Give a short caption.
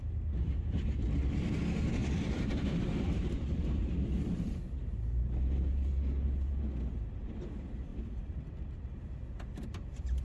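GMC plow truck's engine running as the truck pulls away and drives down the road, heard from inside the cab, with a low rumble that swells and eases several times.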